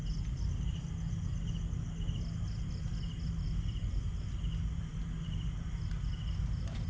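Crickets chirping: short, evenly repeated chirps about every two-thirds of a second, with a faster pulsing trill higher up, over a steady low rumble.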